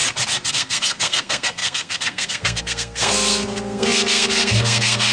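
Sanding block scrubbing the black paint coat off a stainless steel radiator side plate, in rapid, even back-and-forth strokes. Faint steady tones that shift in pitch come in about halfway through.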